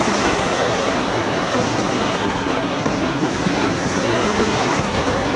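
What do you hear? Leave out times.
Motorcycle riding at speed, with heavy wind noise buffeting the on-bike microphone over the engine running underneath.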